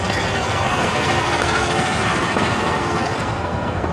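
Steady road-traffic noise: a motor vehicle running nearby, an even rumble and hiss with a faint engine hum, swelling slightly in the middle.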